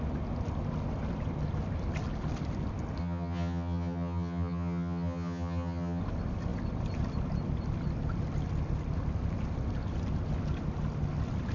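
Harbour tugboats' diesel engines running with a steady low drone while helping a container ship turn.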